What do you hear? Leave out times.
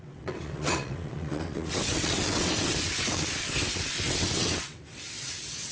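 Compressed-air siphon-feed spray gun hissing as it blasts solvent over automatic-transmission parts to clean them. It runs in long bursts with short breaks.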